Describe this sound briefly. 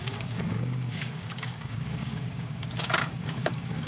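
GMC Sierra pickup's engine, fitted with an aftermarket cam, running loud through OBX headers and a Dynomax Bullet muffler with the exhaust cutout open, heard from inside the cab while driving.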